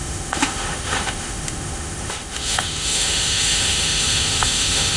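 Spinning reel on a feeder rod being wound in: a few faint clicks, then a steady high whirring hiss for about three seconds.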